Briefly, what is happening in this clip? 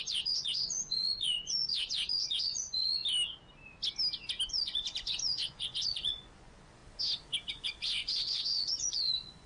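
A lark singing a long, fast stream of high chirps and trills.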